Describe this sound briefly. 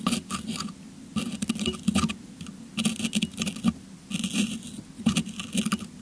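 Metal dental hook scratching and picking at a Blue Yeti microphone's grille packed with crushed meringue, picked up close by that same microphone.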